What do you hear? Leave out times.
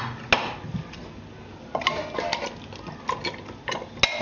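Kitchen handling sounds: utensils clinking and knocking against glass bowls and metal pots, with some stirring and liquid sounds.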